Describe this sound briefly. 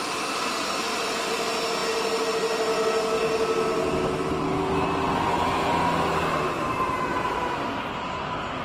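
Jet airliner's turbofan engines running, a loud steady rumble with a high whine of several tones.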